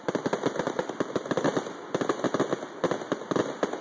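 Fireworks finale barrage: a rapid, continuous run of sharp bangs and crackles, many a second.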